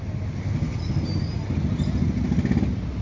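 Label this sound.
vehicle horn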